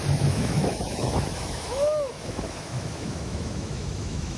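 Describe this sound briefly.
Loud, steady rush of water and wind buffeting the microphone while riding a jet ski close to a waterfall and along rough river water.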